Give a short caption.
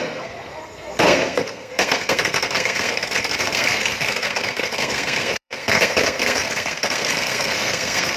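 Firecrackers and fireworks going off.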